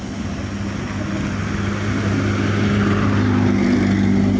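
Baldwin 2-8-0 narrow-gauge steam locomotive approaching slowly: a steady low hum with a hiss that swells, growing louder to a peak about three to four seconds in.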